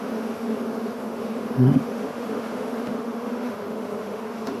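Honeybees buzzing around an opened hive in a steady, even hum.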